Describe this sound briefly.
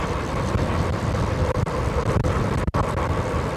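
Wind rushing over the microphone and road noise during a bicycle ride.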